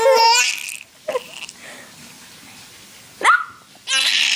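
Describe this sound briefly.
Baby laughing in bursts.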